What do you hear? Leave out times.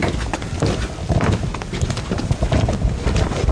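Footsteps on a carpeted office floor: a few irregular, muffled steps.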